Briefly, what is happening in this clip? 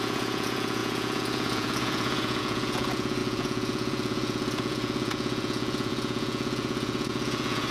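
Ford Focus four-cylinder engine idling steadily.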